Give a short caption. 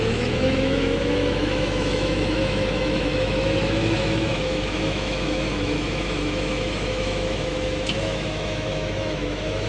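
Kubota tractor's diesel engine running steadily under load while pulling a disc plough through the soil, growing gradually fainter as it moves away.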